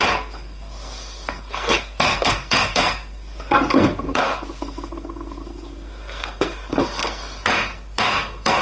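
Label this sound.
mallet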